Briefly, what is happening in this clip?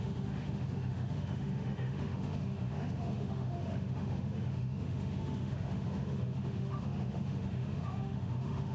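Turbocharged drag-race Nissan pickup's engine idling loudly and steadily.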